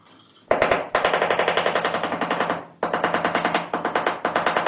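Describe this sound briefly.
Rapid hand tapping on large ceramic floor tiles with a hammer-type tool to bed them into the mortar.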